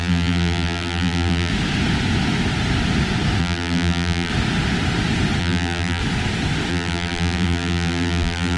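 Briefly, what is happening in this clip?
Pacific Ocean surf breaking on the shore: a steady, even rush of noise with no single wave crash standing out.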